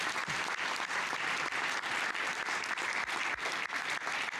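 Audience applauding: dense, even clapping from a roomful of people.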